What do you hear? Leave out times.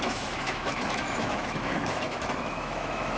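2001 Peterbilt garbage truck with an Amrep automated side-loader: its diesel engine runs and revs up and down as the hydraulic arm grabs, lifts and empties a cart.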